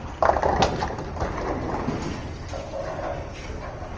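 Bowling ball hitting the lane with a thud about half a second in, then rolling down the lane with a steady rumble.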